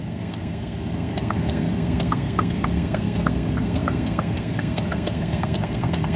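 Diesel fuel system hand priming pump being worked to bleed air after a fuel filter change, with short clicks at about three to four a second. The pumping is slow because both filter housings are still empty. A steady low engine hum runs underneath.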